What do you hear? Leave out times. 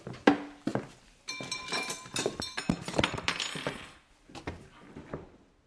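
Dishes, glasses and cutlery clinking and knocking as a dinner table is cleared, with thumps and footsteps.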